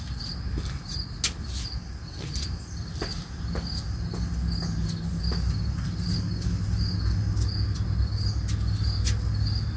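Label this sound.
cricket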